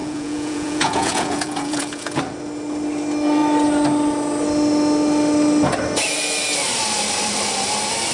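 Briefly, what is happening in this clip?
Hydraulic firewood processor running with a steady hum.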